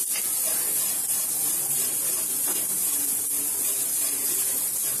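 Soft sizzling of a dry cabbage-and-onion filling frying in a non-stick pan, with the scrape of a wooden spatula stirring it and a few light taps.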